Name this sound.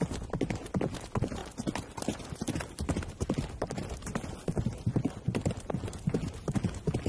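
horse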